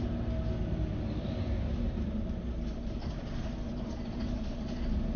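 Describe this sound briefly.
Scania OmniCity city bus heard from inside the passenger cabin while under way: steady engine and drivetrain drone that swells as it pulls away or accelerates.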